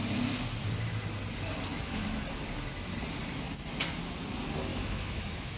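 Low rumbling background noise, with a single sharp click about four seconds in.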